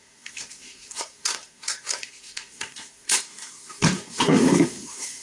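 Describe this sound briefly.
Handling noises: scattered plastic clicks and knocks as an 18 V cordless drill battery pack and the drill are set down on a wooden table.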